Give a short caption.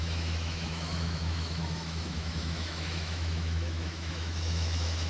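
A steady low mechanical drone with a hiss above it, holding at an even level throughout.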